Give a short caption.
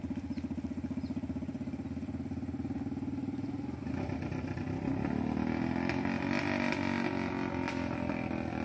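Small motorcycle engines working under load on a steep climb: a three-wheeled cargo motorbike loaded with riders, with a scooter passing.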